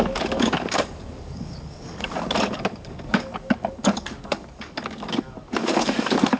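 Rapid clicking and clattering in three dense runs, with sparser single clicks between them.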